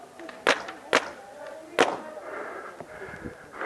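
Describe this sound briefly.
Mag-fed paintball markers firing First Strike rounds.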